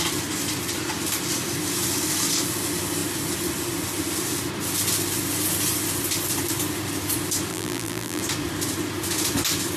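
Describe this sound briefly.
Beef steak's fat cap sizzling and crackling in a hot frying pan as it is held fat-side down to render out its fat.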